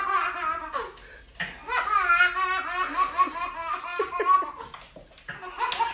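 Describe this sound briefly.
Baby laughing in three bouts of rhythmic belly laughs with short breaks between.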